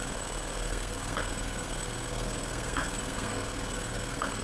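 Soft lip pops from puffing on a straight tobacco pipe, about one every second and a half and slightly uneven, over a steady background hum.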